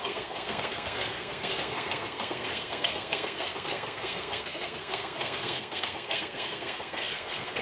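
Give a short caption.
Container freight train rolling past, its wagon wheels clicking rapidly and steadily over the rail joints.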